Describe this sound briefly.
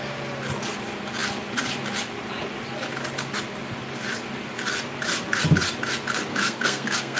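Quick, repeated scraping strokes as soft cooked potato flesh is scraped out of a halved potato's skin.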